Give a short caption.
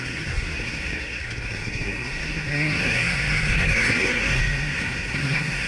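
Snowmobile engine running under way, with a steady hiss alongside.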